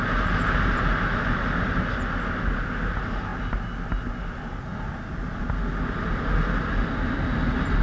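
Wind rushing past a helmet-mounted GoPro in paraglider flight, buffeting the microphone with a low rumble. It eases off a little about halfway through and picks up again near the end.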